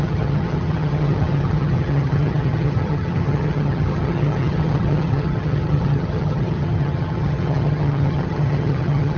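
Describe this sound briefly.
Steady low rumble of road and engine noise inside a car's cabin, cruising at highway speed.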